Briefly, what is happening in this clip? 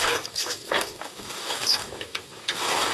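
Irregular light clicks and knocks of sailboat rigging hardware at the mast.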